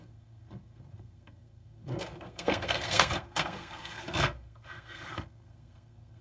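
Plastic Lego road baseplates slipping and scraping across a tabletop, a noisy run of scrapes and clatter about one and a half seconds in that lasts a couple of seconds, with a softer scrape shortly after.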